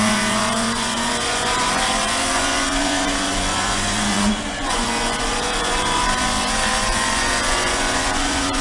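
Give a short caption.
In-cabin sound of a BMW Spec E46 race car's straight-six engine under racing load.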